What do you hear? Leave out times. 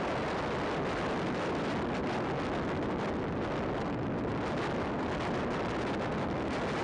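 Strong wind buffeting the microphone.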